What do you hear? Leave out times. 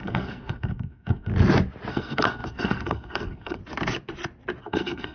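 A thin pry card scraping and clicking in the seam between an LG UltraFine 5K monitor's back cover and its screen, working the back cover loose.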